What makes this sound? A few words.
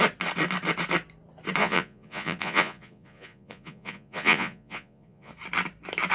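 hand saw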